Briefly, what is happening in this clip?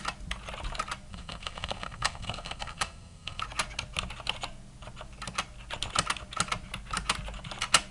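Continuous typing on a Cherry MX Silent Keyboard (G80-3494) fitted with Cherry MX Silent Red switches: a steady run of soft keystrokes, the switches dampened against noise both when a key bottoms out and when it springs back.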